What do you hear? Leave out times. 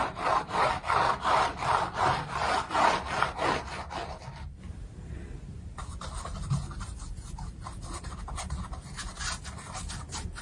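A paintbrush scrubbing thick black acrylic paint across a stretched canvas: a dry, scratchy rubbing in rhythmic strokes.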